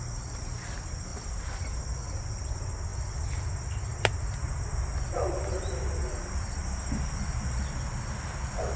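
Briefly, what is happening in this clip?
A steady, high-pitched chorus of late-summer crickets trilling without a break, over a low rumble. A few faint short calls rise above it now and then.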